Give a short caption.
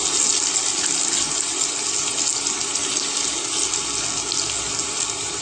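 Sliced onions sizzling in hot oil in a frying pan, a steady hiss that starts as they go into the oil, with a few sharp crackles along the way.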